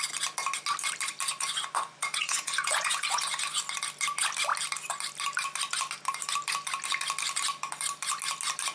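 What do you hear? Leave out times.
Small wire whisk stirring a liquid in a stainless steel bowl: faint, rapid light clicking of the wires against the metal.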